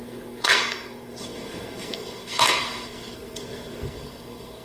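Two sharp knocks about two seconds apart as hand tools are set down at a rolling tool chest.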